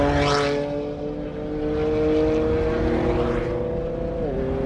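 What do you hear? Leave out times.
BMW M3 engine heard from inside the cabin at freeway speed.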